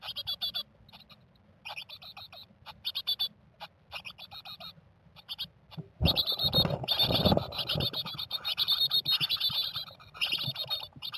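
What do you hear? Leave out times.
Japanese tit nestlings, about 16 days old, begging for food in the nest box.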